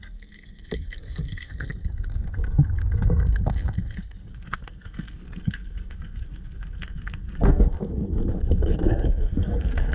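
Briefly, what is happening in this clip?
Underwater sound picked up by an action camera's housing on a free dive.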